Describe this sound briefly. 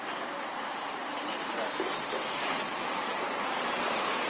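Buses pulling through a bus station: engines running with a steady, noisy traffic rumble.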